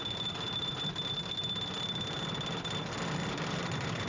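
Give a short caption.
Gravity Group Timberliner train running on a wooden roller coaster track: a loud, steady rumble of the wheels and rushing air, with a thin, steady high-pitched squeal over it.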